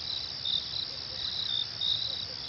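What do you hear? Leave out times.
Crickets chirping in a steady chorus: a continuous high trill with evenly repeating chirps pulsing over it.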